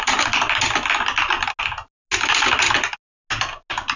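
Typing on a computer keyboard: rapid runs of key clicks in several bursts, with short pauses between them.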